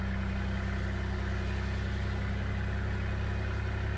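Diesel engine of a heavily loaded Scania truck running steadily on the road, a constant low note that holds the same pitch throughout.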